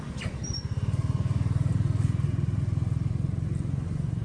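Motorbike engine running close by: a low, pulsing rumble that swells about a second in and eases off a little toward the end.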